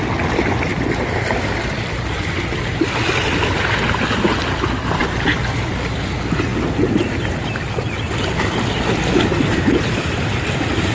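Small waves lapping against a rocky seawall: a steady wash of water with many small splashes.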